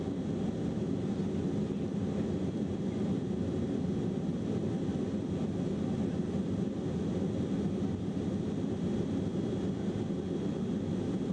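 Steady cabin noise of a Boeing 707-300 climbing after takeoff, heard from the rear of the cabin: the deep, even sound of its four Pratt & Whitney JT3D turbofans and the rushing air, with a faint steady high whine over it.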